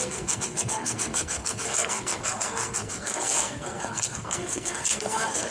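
Coloured pencil scribbling on notebook paper in rapid back-and-forth strokes, several a second, shading in black.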